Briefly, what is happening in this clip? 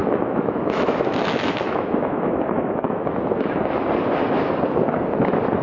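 Many firecrackers and rockets going off across a city at once, heard from a distance as a continuous crackling din.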